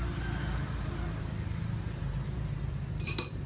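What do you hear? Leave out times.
A motor vehicle engine running.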